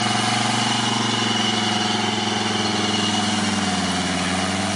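GAZ-69 off-roader's engine running at a steady, held speed under load while towing a vehicle stuck in mud.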